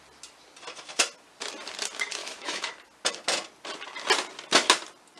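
Frozen breaded chicken breasts being laid one by one on a metal baking sheet: irregular sharp clicks and taps as the frozen pieces hit the pan, with a plastic bag crinkling as they are pulled out.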